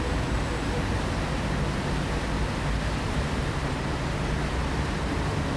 Full sound cycle of fountain @ Dabrowskiego square in Łódź